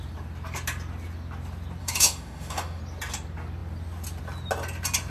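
Giant schnauzer's claws and paws clicking and knocking on the rungs of an aluminium ladder as it climbs down, a handful of separate metallic clinks with the loudest a little over one and a half seconds in, over a low steady hum.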